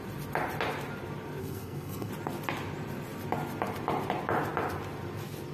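Wooden spatula tapping and knocking against a stainless steel plate while pressing and shaping a soft carrot burfi mixture flat: about ten sharp taps, a pair about half a second in and a quick cluster between about two and four and a half seconds in.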